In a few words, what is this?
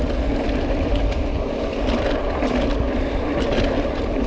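engine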